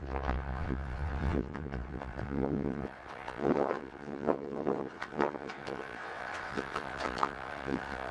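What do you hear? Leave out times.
Riding in a carriage of a 15-inch-gauge miniature train: steady running noise with frequent, irregular sharp clicks and rattles from the wheels on the rails and from the coach.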